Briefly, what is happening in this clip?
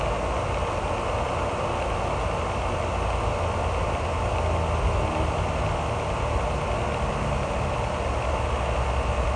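A steady mechanical hum with a low rumble, like an engine or motor running without change.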